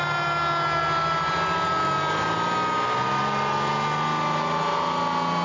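Vintage fire truck's mechanical siren winding down, one long tone falling slowly in pitch, over the low running of the trucks' engines.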